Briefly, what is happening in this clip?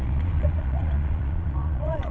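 Low rumble of a passed Amtrak passenger train, fading steadily as it draws away.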